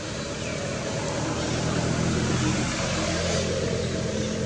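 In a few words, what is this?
vehicle engine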